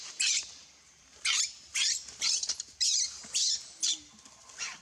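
Baby macaque squealing in short, high-pitched cries, about two a second, with a brief pause about a second in.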